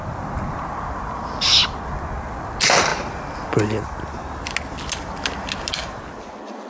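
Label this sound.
air rifle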